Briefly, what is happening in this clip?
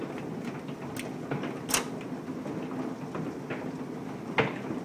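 Hailstones striking the window and house: scattered sharp taps at irregular intervals over a faint steady hiss.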